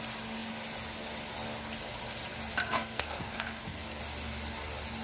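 Coconut-milk sauce simmering in a metal pot on the stove, a steady sizzle, while a metal spoon ladles it out and clinks sharply twice against the pot about two and a half seconds in.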